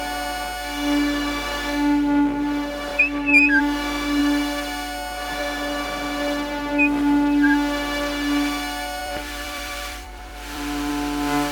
micro Elektrosluch 3+
Festival Bien urbain
Jérome Fino & Somaticae
5 June 2018, 16:00